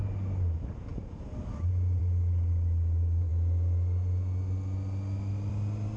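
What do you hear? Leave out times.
Yamaha Fazer motorcycle engine under way, with wind rushing over the camera.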